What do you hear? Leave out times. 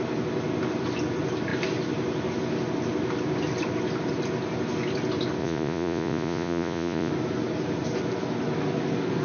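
Steady low hum.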